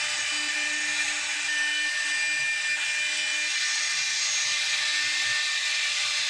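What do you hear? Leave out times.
CNC wood lathe with a high-speed cutting spindle, running and engraving a square wood blank. A steady high-pitched whine sits over the hiss of the bit cutting the wood.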